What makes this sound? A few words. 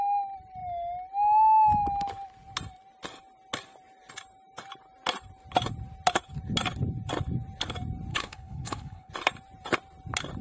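metal detector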